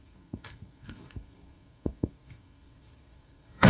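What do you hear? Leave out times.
Irregular taps and soft thuds of children's hands patting and squeezing play sand in a plastic tray, with plastic moulds knocking against the tray.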